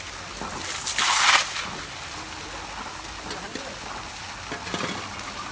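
A short splash of water, about half a second long, about a second in, from an Asian elephant bathing in a shallow pool, then softer sloshing of water.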